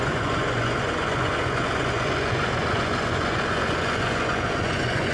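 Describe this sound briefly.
John Deere utility tractor's diesel engine running steadily as its front loader works a bucket of dirt over a raised bed.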